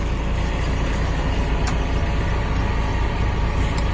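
Steady low engine rumble, with a couple of faint clicks about two and four seconds in.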